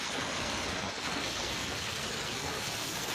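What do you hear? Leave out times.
Steady rushing noise of heavy rain and a landslide of mud and water pouring down a hillside.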